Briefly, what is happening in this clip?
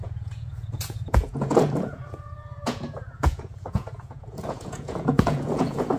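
Chickens clucking now and then, with scattered knocks and scuffing noises.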